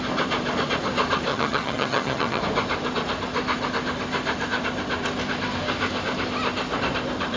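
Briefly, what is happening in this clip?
Steam locomotive working a train of coaches away, its exhaust beating rapidly over the hiss of steam and the rumble of coach wheels on the track, with a steady hum underneath. The sound fades slowly as the train draws away.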